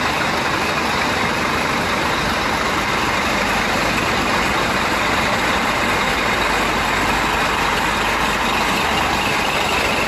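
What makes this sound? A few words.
truck engine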